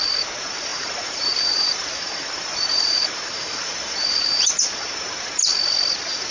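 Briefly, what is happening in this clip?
Saffron finch singing in short bursts of sharp, high chips, about half a dozen times.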